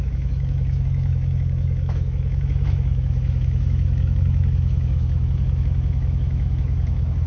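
Chevrolet TrailBlazer SUV engine idling: a steady low rumble.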